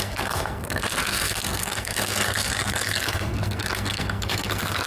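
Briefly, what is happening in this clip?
Clear plastic wrapping crinkling and rustling as it is pulled off an amplifier circuit board and its heatsink.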